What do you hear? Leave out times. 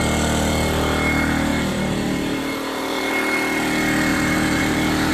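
Small portable generator engine running steadily.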